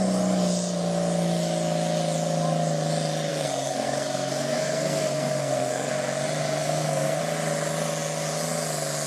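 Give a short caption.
Diesel engine of a John Deere pulling tractor running flat out under full load as it drags a weight-transfer sled down the pull track.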